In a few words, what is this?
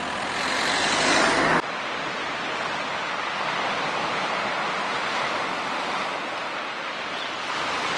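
car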